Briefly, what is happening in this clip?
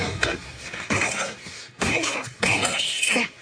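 Sounds of a hand-to-hand fight: strained grunts and groans between thuds and breaking.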